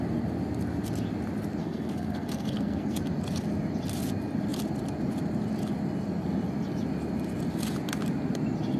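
Alexandrine parakeet feeding on a guava: faint, short scratchy crunches of its beak at the fruit every second or so, over a steady low outdoor rumble.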